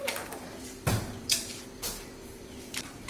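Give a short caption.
Irregular clinks and knocks of things being handled, several in quick runs at times, over a steady faint hum.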